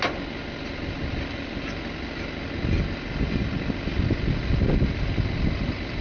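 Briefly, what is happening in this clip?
Tractor engine idling steadily.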